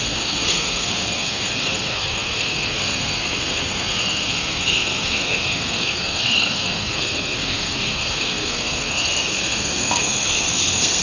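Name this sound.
insect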